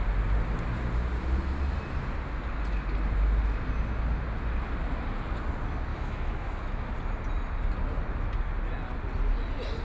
South Station Road, Shanghai - on the road
Bells, Bells are the voice prompts from riding a bicycle to make recycling, Traffic Sound, Binaural recording, Zoom H6+ Soundman OKM II
Shanghai, China